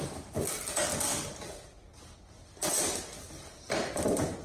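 Cardboard furniture box being handled and pulled open: a handful of short scraping, ripping sounds, the loudest about three seconds in.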